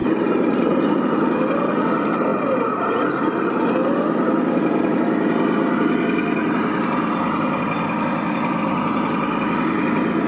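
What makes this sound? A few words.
RC tank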